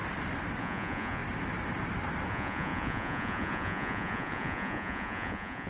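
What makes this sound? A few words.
car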